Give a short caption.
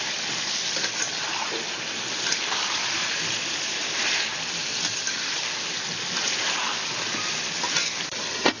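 Cucumber chunks sizzling as they fry in oil in an aluminium wok (karai).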